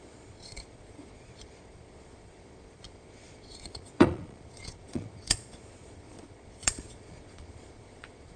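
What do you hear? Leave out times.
Scissors cutting through jute carpet padding, with a few sharp snips and clicks of the blades.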